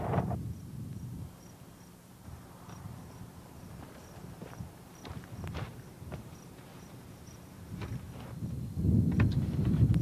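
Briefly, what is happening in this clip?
A large plastic seed-ball drum being turned by hand.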